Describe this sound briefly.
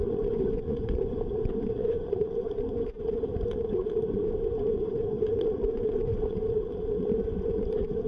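Steady underwater hum over a low rumble, even in level throughout.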